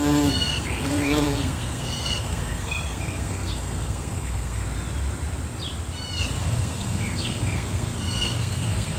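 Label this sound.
bumblebee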